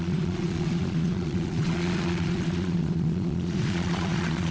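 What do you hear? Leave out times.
A steady low engine drone at an even pitch.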